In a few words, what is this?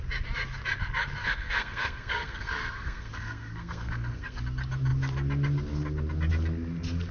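panting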